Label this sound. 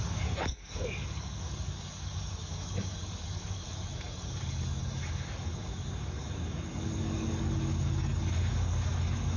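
golf club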